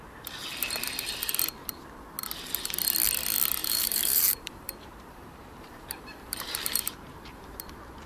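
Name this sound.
fishing reel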